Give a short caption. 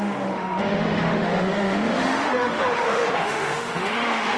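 Nissan S-chassis drift cars sliding through corners, their engines revving up and dropping back again and again, with tyre squeal and skidding throughout.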